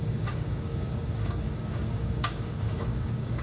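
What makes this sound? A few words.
bolt handling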